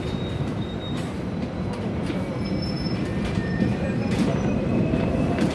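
Hong Kong double-deck electric tram (no. 88) running along its rails, heard from on board: a steady rumble of the running gear with irregular sharp clacks from the wheels on the track and a faint high wheel squeal.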